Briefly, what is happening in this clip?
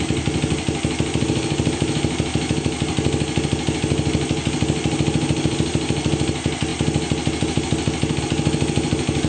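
Honda Ape's single-cylinder four-stroke engine, bored up to 80 cc with a high cam, idling steadily through an OVER aftermarket muffler whose internal silencer baffle has been removed.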